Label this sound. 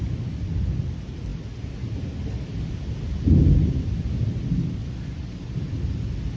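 thunder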